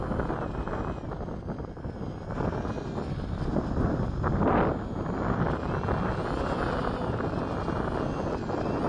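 Wind buffeting the microphone in gusts, the strongest about four and a half seconds in, over the faint whine of the Ultrix 600s RC aircraft's motors rising and falling in pitch.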